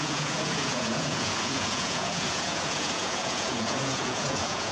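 Steady hiss of room noise with faint scattered voices, while an H0-scale model passenger train runs along the layout's track.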